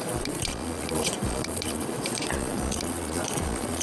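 Wooden rolling pin rolling out thin pizza dough on a counter, with many light, irregular clicks and knocks as it works, about two or three a second.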